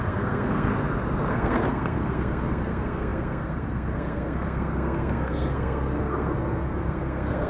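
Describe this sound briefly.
Honda scooter riding in traffic, with steady low engine and road noise.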